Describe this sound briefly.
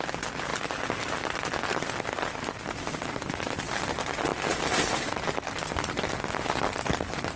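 Steady rain falling on a tent, heard from inside: a dense, even patter of many separate drop hits on the tent fabric and its clear plastic window.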